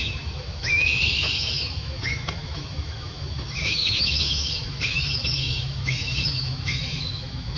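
Short, high-pitched, squeaky chirping calls repeated about six times with gaps between them, some rising slightly in pitch, over a low steady rumble.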